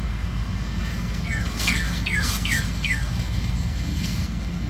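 A bird calling a quick run of about six short falling chirps, about a second in, over a steady low rumble.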